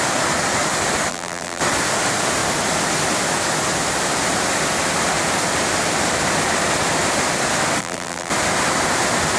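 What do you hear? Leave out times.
Heavy rain pouring steadily in a thunderstorm.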